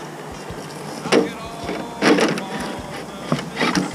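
Scale RC rock crawler clambering over logs and rough ground: sharp knocks and clatters, one about one and a half seconds in, another near two and a half seconds, then a quick run of them in the second half.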